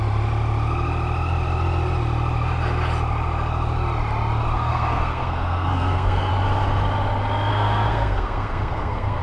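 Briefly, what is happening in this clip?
Yamaha MT-09's inline three-cylinder engine running as the bike pulls away. The note rises gently.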